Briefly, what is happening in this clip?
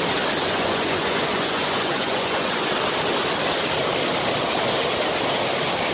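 Water of a mountain stream rushing over small waterfalls into rock pools.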